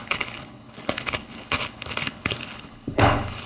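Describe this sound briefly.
A folding knife blade slicing open bubble wrap.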